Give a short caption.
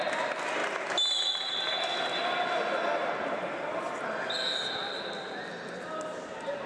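Voices of coaches and spectators calling out over a wrestling bout in a large, echoing gym.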